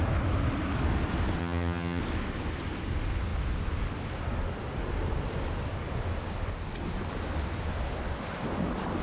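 Small waves breaking and washing up a pebbly shore and around a boat hull, with steady wind buffeting the microphone as a low rumble.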